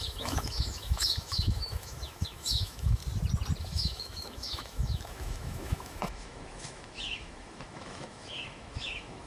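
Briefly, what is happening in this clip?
Low irregular knocks and rubbing from a horse licking and nibbling a mineral salt block, while small birds give short, repeated falling chirps.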